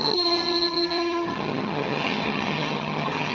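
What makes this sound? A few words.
train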